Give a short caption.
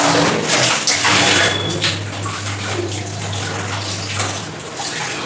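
Water sloshing and splashing in a plastic bucket as cotton clothes are dipped, swished and squeezed by hand in starch water.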